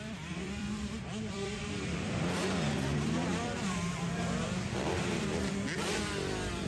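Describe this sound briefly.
Dirt bike engines revving, the pitch rising and falling over and over as the throttle opens and closes.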